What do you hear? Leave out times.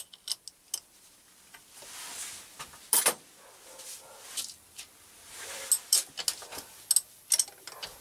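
Hand tools and steel parts of a lathe milling slide clinking and knocking against each other.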